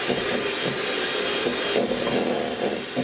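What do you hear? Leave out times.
Electric hand mixer running steadily, its beaters whipping softened butter in a stainless steel bowl. The loudness wavers as the beaters are moved around the bowl.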